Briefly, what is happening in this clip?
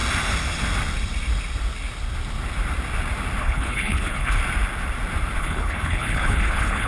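Wind buffeting the microphone as a skier glides downhill, a gusty low rumble.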